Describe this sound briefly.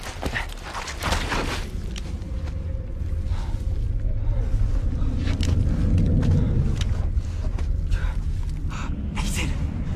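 Footsteps on a forest floor with scattered snaps and crackles of twigs and leaves.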